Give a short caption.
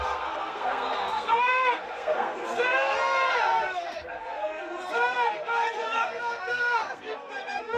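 Small crowd of football spectators shouting.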